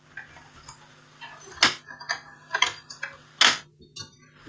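Plastic bottom access cover of a Dell Inspiron 1525 laptop being pried off by hand, its clips releasing: two sharp snaps about two and three and a half seconds in, with a few smaller clicks between, over a faint low hum.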